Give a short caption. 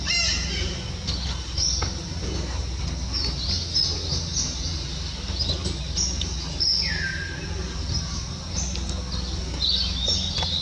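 Birds calling.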